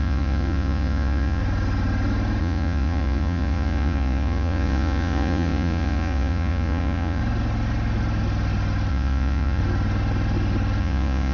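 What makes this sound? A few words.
ATV engine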